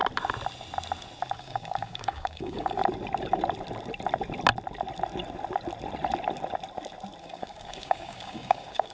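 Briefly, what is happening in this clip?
Scuba diver's breathing through a regulator, heard underwater.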